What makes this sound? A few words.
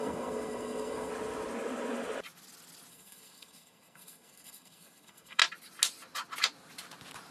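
milling machine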